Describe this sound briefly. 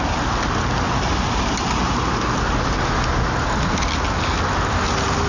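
Steady rushing of wind on a phone's microphone carried on a moving bicycle.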